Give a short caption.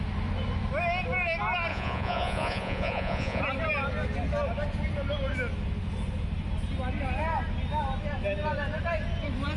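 Players' voices talking and calling out at a distance across the pitch, over a steady low rumble.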